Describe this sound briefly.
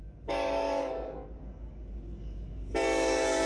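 BNSF diesel freight locomotives sounding their air horn as they pass at close range.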